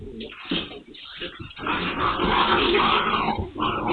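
Nine-week-old Hungarian Vizsla puppies play-fighting: short puppy vocalisations and scuffling, building to a dense, busier stretch from about two seconds in.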